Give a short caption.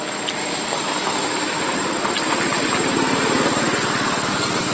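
Steady outdoor background hiss, with a few short faint clicks.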